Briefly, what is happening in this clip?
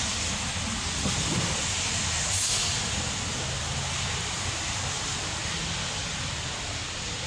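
Amtrak passenger train of stainless-steel coaches rolling away along the electrified main line, a steady rumble and rail noise with a low hum.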